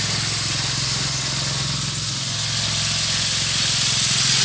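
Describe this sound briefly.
Briggs & Stratton 17.5 HP engine of a Craftsman LT2000 lawn tractor running steadily just after a test start, as the tractor drives off.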